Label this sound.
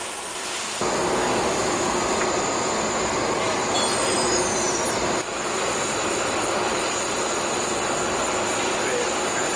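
furnace burner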